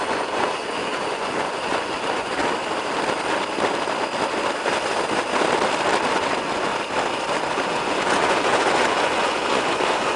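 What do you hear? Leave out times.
Motorcycle riding noise picked up by a camera on a moving bike.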